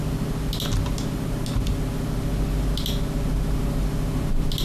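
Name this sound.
computer mouse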